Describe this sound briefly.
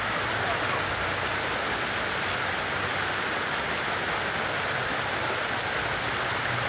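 Fountain water jets splashing steadily into a pool, an even rushing hiss.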